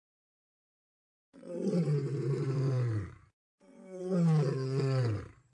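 A male lion roaring twice, each roar about two seconds long and falling in pitch; the first starts a little under one and a half seconds in.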